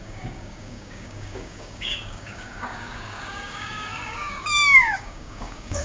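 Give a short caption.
A kitten meowing.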